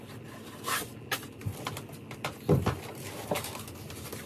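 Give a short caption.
Scattered rustles and light knocks of an Off-White x Nike Blazer Low sneaker being handled and pulled on.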